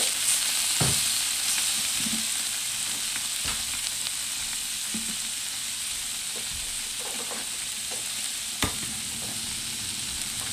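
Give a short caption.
Cubed beef steak sizzling on a hot, oiled thin steel griddle pan: a steady, dense frying sizzle, broken by a few light clicks and knocks as the pieces are moved.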